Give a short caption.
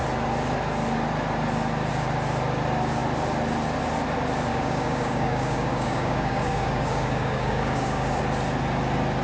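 Air compressor running steadily.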